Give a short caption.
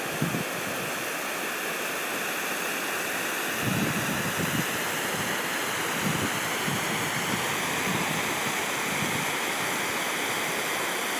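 Water pouring over a low concrete dam spillway: a steady rushing hiss.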